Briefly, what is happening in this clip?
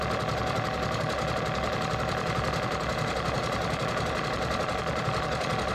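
Brother PQ1500SL straight-stitch sewing machine stitching a free-motion quilting pattern.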